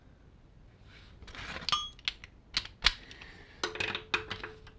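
Metal clinks and sharp clicks of a tool and metal parts being handled at a Land Rover TD5 engine's oil filter housing while the oil filter is taken off. They start about a second in and come in an uneven run, with a brief ringing tone near the end.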